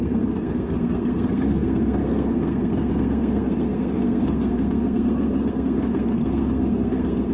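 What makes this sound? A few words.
motorcycle engine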